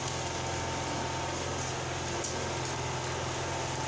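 A steady low hum under an even hiss, with no change in level.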